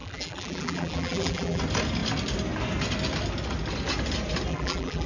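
Busy city street ambience: a steady traffic rumble with many short clicks and knocks mixed in.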